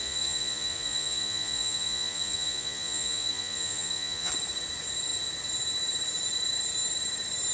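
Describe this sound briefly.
Cicadas singing.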